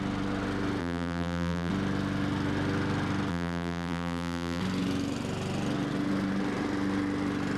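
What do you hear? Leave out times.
Honda HRR216 walk-behind lawn mower's single-cylinder engine running steadily while it cuts grass.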